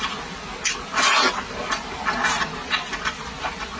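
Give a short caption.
Close-miked eating sounds: chewing braised pork rib meat off the bone, with wet mouth smacks and many small clicks, in irregular clusters.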